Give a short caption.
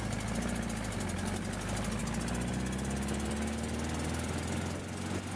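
Dune buggy engine running loud as the buggy drives along.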